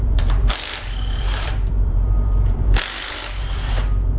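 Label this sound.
power tool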